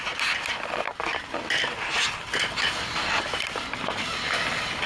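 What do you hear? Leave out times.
Irregular plastic clicks and clatter of toy train pieces being handled.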